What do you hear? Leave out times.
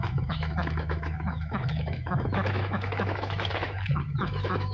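A flock of domestic ducks feeding at a hanging feeder: a busy run of clicking and pecking of bills in the feed tray, mixed with duck calls. A low steady hum runs underneath.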